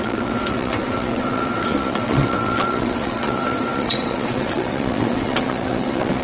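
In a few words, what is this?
aluminium foil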